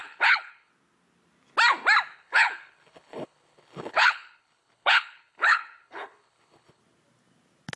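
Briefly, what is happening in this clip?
Two-month-old white puppy barking: about thirteen short, high-pitched barks in quick bursts of two to four, with short pauses between bursts.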